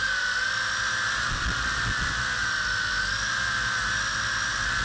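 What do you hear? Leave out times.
WLToys V262 quadcopter's electric motors and propellers whining in flight, heard from its on-board camera. The pitch wavers up and down as the throttle changes, over a low rumble.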